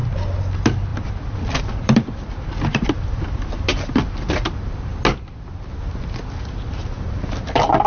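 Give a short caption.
Plastic bucket lid being prised off, with a run of sharp clicks and snaps.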